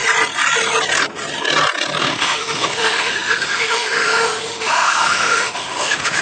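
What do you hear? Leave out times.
Scroll saw running steadily, its reciprocating blade cutting through a wooden board.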